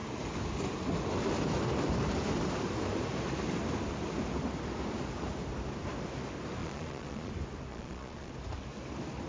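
Sea waves washing against the concrete tetrapods of a breakwater, swelling about one and a half seconds in, with wind buffeting the microphone.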